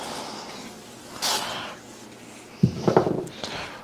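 Aerosol polish spray can hissing in short squirts onto a plastic vacuum cleaner housing, the longest about half a second in the middle. Near the end comes a louder cloth rubbing and handling noise as the polish is wiped over the plastic.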